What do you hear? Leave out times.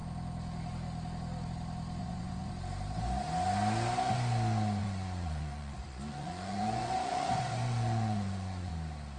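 2021 Ford Bronco engine through its stock exhaust, heard at the tailpipe in Sport mode.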